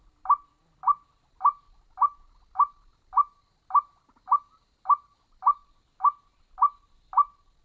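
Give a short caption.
White-breasted waterhen call.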